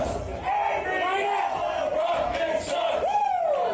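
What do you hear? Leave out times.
Crowd of spectators shouting and yelling, many voices calling out over one another at a boxing match.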